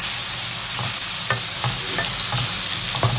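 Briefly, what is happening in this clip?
Butter sizzling in a hot frying pan as curry leaves, chilli, garlic and onion are fried in it, with scattered clicks of a utensil.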